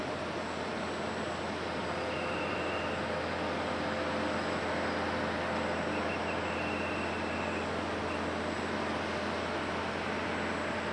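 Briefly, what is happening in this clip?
Boeing 777-300ER's GE90 jet engines running at taxi idle, heard across the apron as a steady rush with a faint whine.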